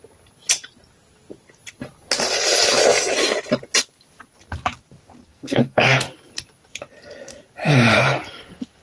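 Sucking and slurping of boiled crawfish and sauce, including one long suck about two and a half seconds in, between sharp clicks and cracks of crawfish shells being pulled apart and peeled.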